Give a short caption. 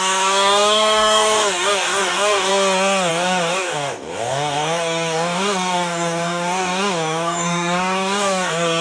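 Husqvarna chainsaw running at high revs while cutting through a storm-downed oak trunk.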